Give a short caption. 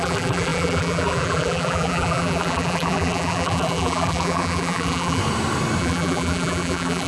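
iLife Shinebot W450 robot mop running on stone tile, a steady whir from its motors and spinning brush roller that wavers slightly in pitch as it drives.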